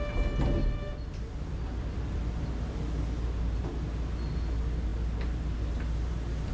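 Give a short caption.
Kyoto subway train's low rumble and hum at a station stop.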